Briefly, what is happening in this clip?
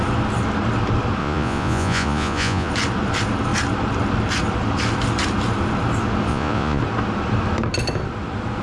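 Steady running noise of a vehicle, engine hum and rushing road noise.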